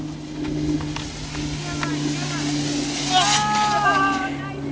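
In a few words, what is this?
engine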